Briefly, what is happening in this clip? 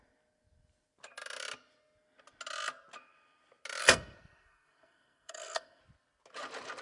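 Caldwell Claymore manual clay thrower cycled by its foot pedal with no clays loaded: repeated bursts of mechanical rattling and ratcheting, broken by several sharp snaps as the throwing arm releases.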